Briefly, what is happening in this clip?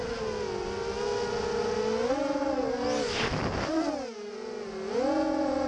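FPV quadcopter's electric motors and propellers whining, the pitch rising and falling with the throttle.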